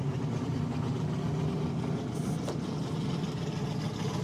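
Car engine idling steadily and loudly, with a faint click about two and a half seconds in.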